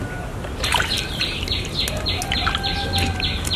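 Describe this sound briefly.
Hands swishing and splashing fruit in a plastic basin of water, with trickling as water runs off.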